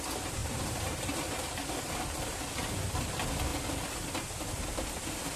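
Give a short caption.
Steady rain falling.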